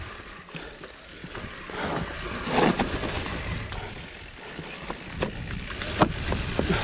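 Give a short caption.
Trek Farley fat-tyre mountain bike ridden over a wet, rough trail: steady tyre noise on the ground with frequent irregular knocks and rattles from the bike jolting over stones.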